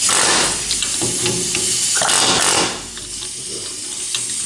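Aerosol cleaner sprayed into an emptied differential housing in two short hissing bursts, about a second apart, with light metallic clicks between them.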